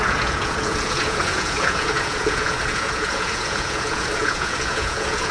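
Mineral spring water pouring steadily from a spout and splashing onto a drain grate.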